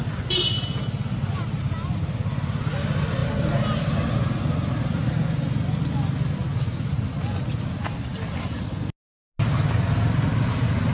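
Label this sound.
traffic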